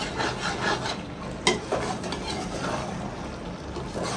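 Spoon or spatula stirring and scraping thick jackfruit curry in a kadhai, in quick strokes that ease off after the first second, with a faint sizzle and one sharp metal clink about one and a half seconds in.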